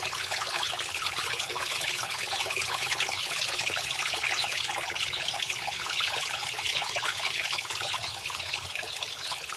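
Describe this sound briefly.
Water pouring from a small spillway into a garden fish pond: a steady splashing trickle.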